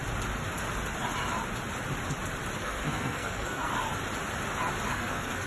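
A steady, even rushing noise, like heavy rain, with no clear calls or words.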